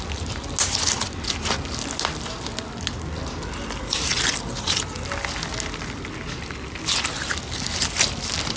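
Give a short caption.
Clear slime with purple glitter being stretched, squeezed and kneaded by hand, giving irregular sticky crackles and pops.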